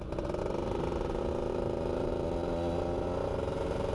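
Two-stroke single-cylinder engine of a 2002 Yamaha F1ZR motorcycle running at a steady, nearly even pitch while riding, heard from the rider's seat over a low road rumble.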